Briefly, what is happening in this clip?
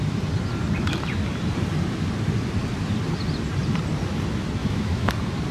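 Outdoor ambience: a steady low background rush with faint bird chirps, and a few small clicks and rustles.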